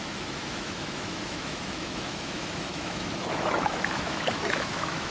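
Kayak paddle dipping into canal water, with splashing and dripping that starts about three seconds in, over a steady hiss.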